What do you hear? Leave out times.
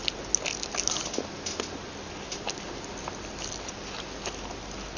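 Close-miked mouth sounds of a person chewing a mouthful of rice and beef stew eaten by hand.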